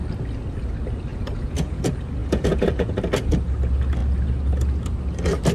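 Irregular mechanical clicks and clacks from a 1960s Torpedo 18B portable typewriter as keys are pressed and the carriage is handled to set tab stops on its keyset tabulator; the tab-setting mechanism is sticky.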